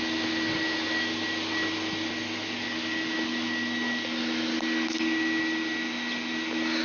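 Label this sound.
machine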